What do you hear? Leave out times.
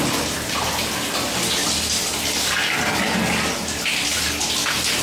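Water sloshing and splashing in a plastic basin as a toy doll is washed by hand.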